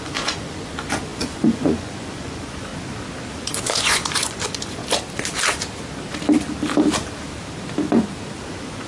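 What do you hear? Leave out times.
Slime being handled by hand, pressed, pulled and stretched, giving a run of sharp sticky clicks and crackles at an uneven pace.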